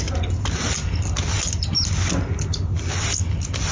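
A paint-loaded brayer rolling back and forth over a gel printing plate: a sticky, tacky rolling noise in short repeated strokes, about three or four a second.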